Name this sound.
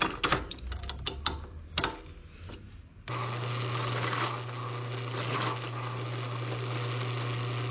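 drill press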